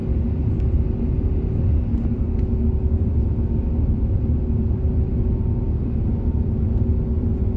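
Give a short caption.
Airbus A380 cabin noise in the climb after take-off: a steady engine drone and rush of air with a constant low hum.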